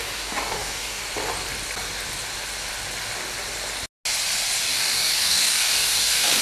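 Arrowroot-coated potato sticks deep-frying in hot oil in a wok: a steady, soft sizzling hiss of bubbling oil. It drops out for a moment about four seconds in and comes back slightly louder.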